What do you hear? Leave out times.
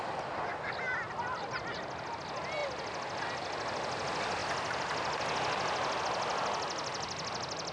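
A crowd of tourists scattering in alarm.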